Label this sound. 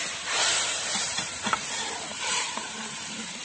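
frying oil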